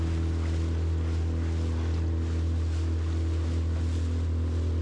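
Outboard motor running at a steady speed, driving a small aluminium boat, with water splashing and rushing against the hull.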